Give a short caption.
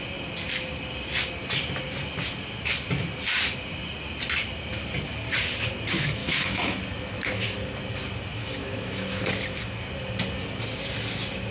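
Insects chirping in a steady, high, pulsing trill, with scattered short rustles and clicks throughout.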